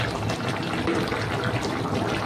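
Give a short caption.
Fish curry gravy bubbling in a pan on the stove, a steady hiss with many small pops.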